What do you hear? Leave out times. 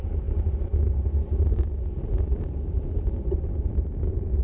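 Steady rumble of wind buffeting the microphone of a camera riding on a racing bicycle at speed, mixed with road and tyre noise.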